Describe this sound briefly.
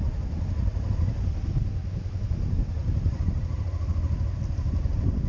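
Motorcycle engine running as the bike rides along a sandy track, mixed with heavy wind buffeting on the microphone.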